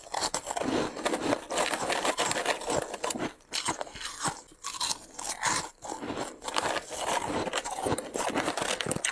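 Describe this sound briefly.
Crisp crunching of freezer frost being bitten and chewed, a quick, dense run of crunches with only brief pauses between mouthfuls.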